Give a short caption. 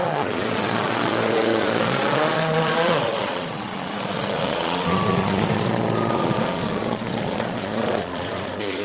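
Demolition derby cars' engines running loudly and revving, their pitch rising and falling again and again.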